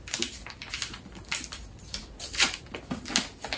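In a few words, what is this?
wrapping paper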